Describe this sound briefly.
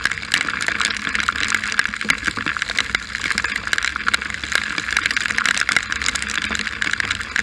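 Heavy rain pelting a moving motorcycle while it is ridden: a loud, dense, steady hiss full of sharp drop taps.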